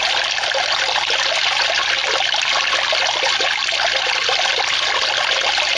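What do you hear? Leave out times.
Water flowing steadily through a small drop riffle sluice, a continuous trickling rush.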